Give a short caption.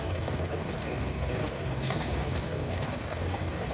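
A steel pot of coconut-milk stew simmering on the stove, giving a steady bubbling hiss over a steady low hum.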